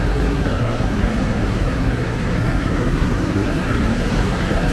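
Street ambience in a pedestrian shopping street: a steady, even low rumble with no single sound standing out.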